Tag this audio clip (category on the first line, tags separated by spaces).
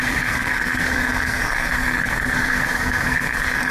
Soundscapes > Nature
Dendrophone field-recording phenological-recording alice-holt-forest natural-soundscape nature sound-installation data-to-sound modified-soundscape artistic-intervention